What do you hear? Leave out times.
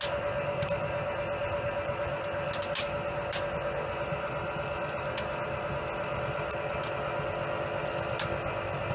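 Wood fire crackling, with sharp, irregular pops.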